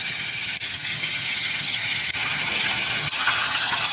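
Strips of bacon sizzling steadily on a hot soapstone cooking slab in a Kamado Joe grill, the sizzle growing a little louder about halfway through.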